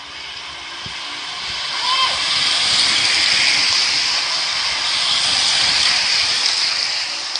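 A small group of racing road bicycles passing close by: the hiss of tyres on asphalt and the whir of chains swell from about one and a half seconds in and stay loud through the middle.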